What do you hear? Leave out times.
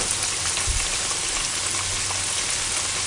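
Tempura-battered eggplant slices frying in hot oil: a steady sizzle with a few scattered pops.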